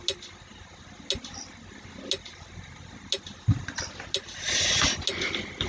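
Countdown timer ticking, one sharp click each second.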